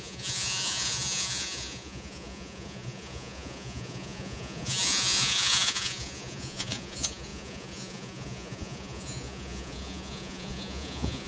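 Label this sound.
impact wrench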